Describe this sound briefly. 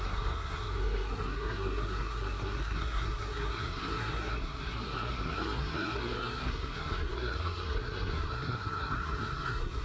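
Wind buffeting the microphone over a motorcycle engine running at road speed.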